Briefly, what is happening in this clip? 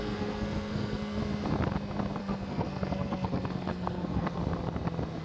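Sport motorcycle engine heard from on board over wind rush, its note falling steadily as the bike slows from track speed to walking pace.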